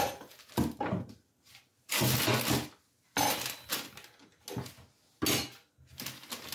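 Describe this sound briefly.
Wooden rolling pin working crumbly dough on parchment paper.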